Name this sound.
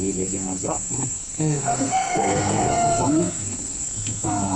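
rooster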